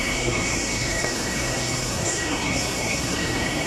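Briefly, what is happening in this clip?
Roll-fed printing machinery running with a steady hum and a steady high whine.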